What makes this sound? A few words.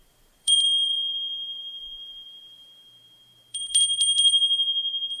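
wind chime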